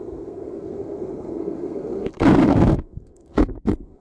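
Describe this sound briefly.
Sea water sloshing and breaking over a camera held at the surface. A low steady rush grows slowly louder.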